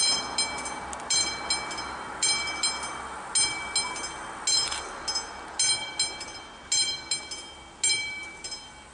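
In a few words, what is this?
crossing bell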